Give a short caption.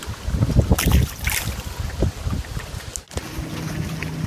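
Irregular knocking and wind buffeting on the microphone as a small rock bass is handled and released. After a sudden cut, a boat motor hums steadily.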